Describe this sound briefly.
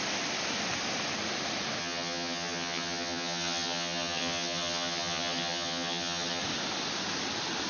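Steady rush of a waterfall, its water pouring over rock cascades.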